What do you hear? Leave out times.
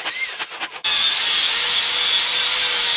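Power tools working a wooden stump.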